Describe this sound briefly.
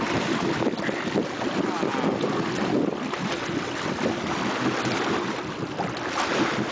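A boat's motor running steadily at the water, with wind buffeting the microphone and water splashing and lapping at the surface.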